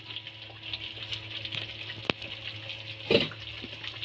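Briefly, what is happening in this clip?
Ground masala sizzling in hot oil in a steel kadhai, a steady hiss, with scattered metal clinks from the pan and spoon.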